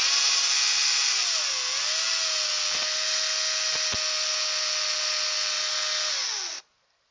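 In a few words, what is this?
chainsaw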